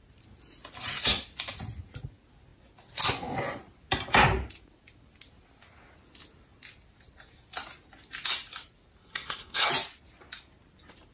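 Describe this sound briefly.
Scattered taps and clicks of a kitchen knife on a wooden cutting board as a stick of butter is cut into tablespoons, with the butter and a ceramic bowl being handled. About ten separate knocks come at irregular intervals.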